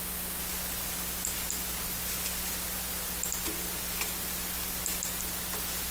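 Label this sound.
computer mouse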